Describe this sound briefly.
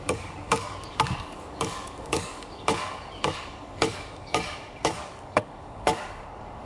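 Ka-Bar Becker BK2, a thick 1095 high-carbon steel knife, chopping into a branch.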